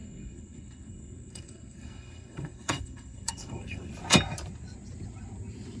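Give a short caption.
Hands working a charge-pipe coupler loose on a Ford 7.3 Powerstroke's intake: scattered knocks and rubbing of the rubber boot and clamp on the aluminium pipe.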